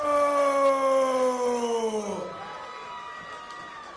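A man's voice holding one long drawn-out call, its pitch slowly falling, the way a ring announcer stretches the last syllable of a fighter's name. It breaks off about two and a half seconds in, leaving quieter crowd noise.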